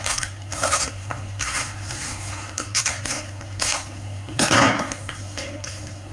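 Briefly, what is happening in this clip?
Scissors cutting a sheet of paper.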